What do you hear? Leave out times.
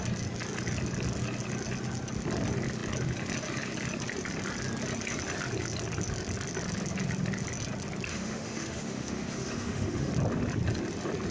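Motorcycle engine running while riding, mixed with a broad rush of wind and road noise over the phone's microphone.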